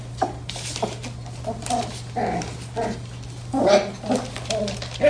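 Nearly four-week-old Border Collie puppies making short whines and yips, the louder ones in the second half, with newspaper rustling under their paws.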